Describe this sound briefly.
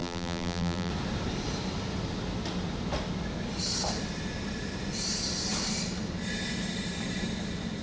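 An EF64 electric locomotive hauling a Mani 50 van passes through a station, a steady low hum under a running rumble of wheels on rails.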